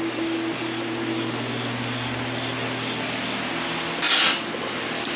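Steady hum of a shop fan running, with a brief clatter about four seconds in and a faint click just after.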